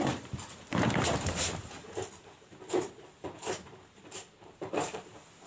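Footsteps on a hard floor, about one and a half steps a second, after a louder scuffing noise about half a second in.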